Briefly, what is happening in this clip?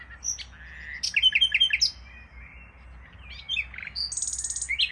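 Nightingale singing.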